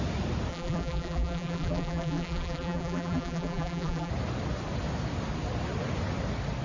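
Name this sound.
waterfall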